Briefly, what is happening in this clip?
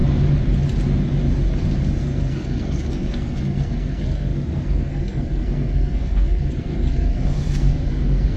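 Storm wind and heavy surf from huge waves breaking over a seawall and flooding the promenade, heard as a steady low rumble.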